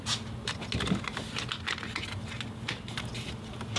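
Hands working the plastic battery-terminal cover and fuse holder at a car battery's positive terminal: a quick, irregular run of light plastic clicks and snaps.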